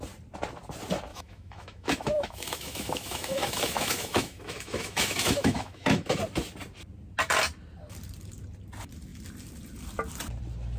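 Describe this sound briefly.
Rustling and clattering as things are handled at a table.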